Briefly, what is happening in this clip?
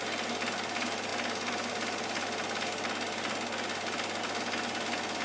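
Cine film projector running: the steady, rapid clatter of its film mechanism, with a low hum underneath.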